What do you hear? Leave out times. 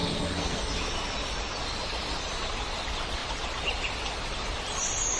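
Small birds chirping and calling in short scattered notes, high-pitched, over a faint steady outdoor hiss.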